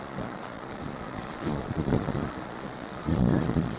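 Wind buffeting the microphone in gusts, a low rumbling noise that swells about two seconds in and is loudest near the end.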